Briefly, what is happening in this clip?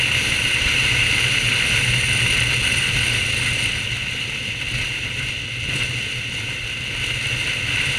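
BMW R1200GS flat-twin motorcycle being ridden at road speed, its engine running steadily under road and wind noise. The level rises and falls slowly, with no sudden events.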